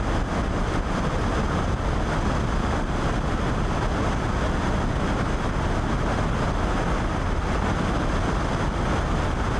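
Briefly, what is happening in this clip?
Steady drone of a Pegasus flex-wing microlight trike's engine and pusher propeller in level cruising flight, mixed with wind rushing over the wing-mounted microphone.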